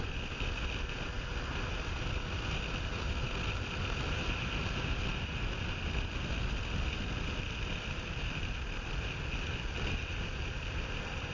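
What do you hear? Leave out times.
Steady wind rush buffeting the microphone at riding speed.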